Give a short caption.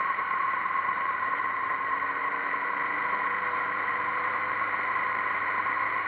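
Motorcycle engine running at road speed on a bike-mounted camera.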